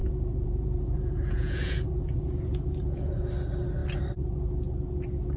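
A person smoking a joint: breathy drawing and exhaling of smoke, with the longest breath about one and a half seconds in, over a steady low hum.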